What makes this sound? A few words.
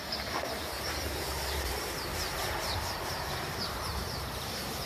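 birds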